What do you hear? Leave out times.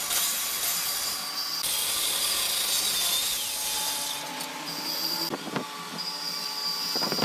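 Handheld Makita circular saw cutting into a thick hardwood slab in repeated passes. The loud cutting noise comes and goes.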